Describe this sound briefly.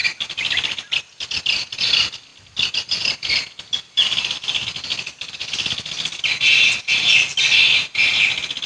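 Swiftlets twittering: dense, rapid high chirps in long runs broken by a few short pauses.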